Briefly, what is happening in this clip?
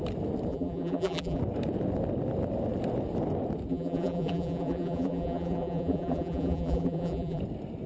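Mountain bike descending a gravel trail at speed, with wind rushing over the action camera's microphone, tyres rolling on loose gravel and the frame rattling over rough ground.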